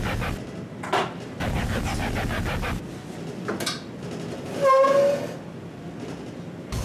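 Office chair casters rolling over a hard floor in stretches, with sharp knocks about one and three and a half seconds in. About five seconds in comes a short high squeal, the loudest sound.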